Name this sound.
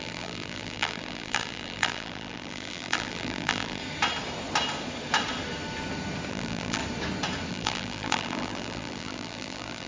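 pipe bender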